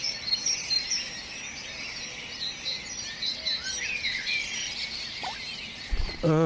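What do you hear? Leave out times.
Many small birds chirping and calling together, a dense chorus of short high calls.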